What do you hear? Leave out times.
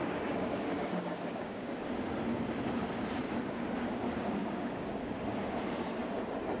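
Diesel freight locomotive passing at speed.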